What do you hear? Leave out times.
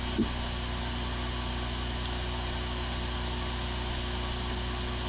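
Hard drive spinning with a steady whir and hum.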